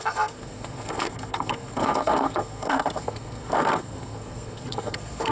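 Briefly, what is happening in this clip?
A dry sea urchin shell rattling and scraping against a plastic car dashboard in irregular short bursts, as a rainbow lorikeet rubs against it and mounts it.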